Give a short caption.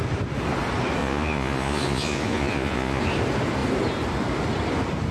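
Loud, steady street traffic noise: passing vehicles' engines and tyres.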